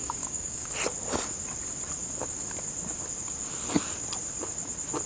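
Crickets chirping in a steady, high-pitched trill, with soft scattered clicks and taps from people eating by hand, one sharper tap about three and a half seconds in.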